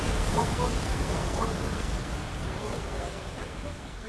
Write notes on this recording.
Playing basketball sound, Rode NT4+Zoom H4n